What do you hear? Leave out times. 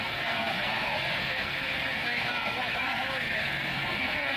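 CB radio receiver tuned to 27.025 MHz hissing with band static.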